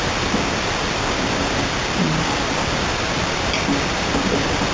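Steady background hiss with light clicks of a spoon against a small metal coffee pot, one about three and a half seconds in and another near the end, as coffee grounds are skimmed off.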